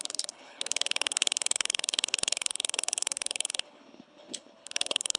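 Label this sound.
hammer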